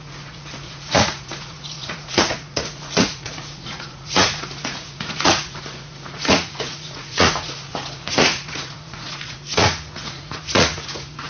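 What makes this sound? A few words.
baton strike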